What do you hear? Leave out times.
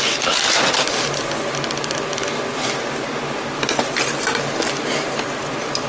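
A paper hardware-store bag rustling as it is handled and searched.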